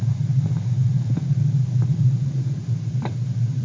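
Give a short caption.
Lo-fi dark ambient outro: a steady low rumbling drone with scattered clicks and knocks that thin out.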